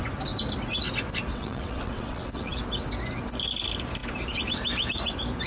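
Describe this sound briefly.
A group of small aviary finches chirping.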